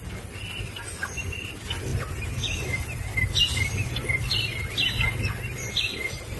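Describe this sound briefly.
Birds chirping with many short high calls, including a repeated two-note call.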